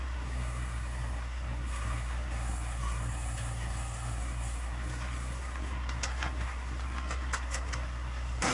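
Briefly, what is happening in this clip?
Bobcat skid-steer loader's diesel engine running steadily while the machine works, backfilling a trench.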